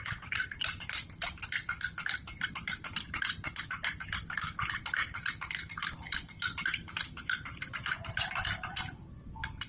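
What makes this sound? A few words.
spoon stirring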